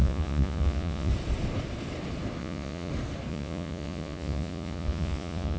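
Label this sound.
geyser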